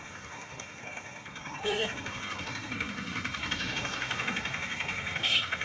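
Small engine of a passing auto-rickshaw running with a fast rattle that grows louder in the second half, with two short vehicle horn beeps, one about one and a half seconds in and one near the end.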